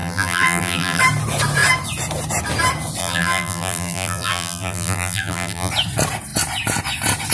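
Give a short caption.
Pug puppy panting, a quick, breathy rhythm that runs on throughout.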